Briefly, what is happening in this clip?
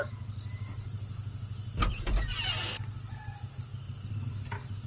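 A rooster crowing.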